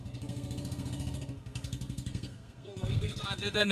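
A motorcycle engine running close by at a steady pitch, then fading away about three seconds in.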